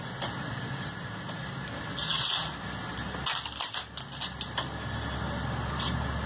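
Nylon beading thread drawn through seed beads with a short scratchy swish, followed by a quick irregular run of small light clicks and ticks from handling the beads and needle.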